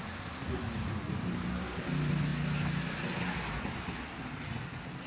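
Road traffic passing close by: vehicle engines running in a steady low rumble, one engine hum growing louder for about a second a couple of seconds in, and a short sharp hiss near the end.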